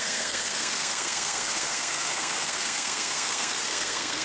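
Running water pouring into a small foamy pond: a steady rushing, splashing noise with no break.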